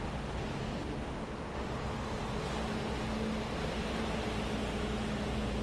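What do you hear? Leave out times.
Small waves breaking and washing up a sand-and-stone shore in a steady, continuous surf, with wind on the microphone.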